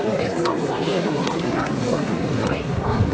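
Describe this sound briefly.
Wind buffeting the microphone over the wash of lake water, a steady rushing noise, with faint short high calls in the background.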